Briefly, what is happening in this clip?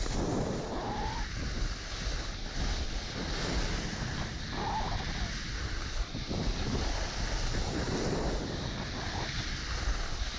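Wind buffeting the microphone of a camera carried downhill on skis, a loud steady rush with a heavy low rumble, with the swish and scrape of skis carving turns on packed snow.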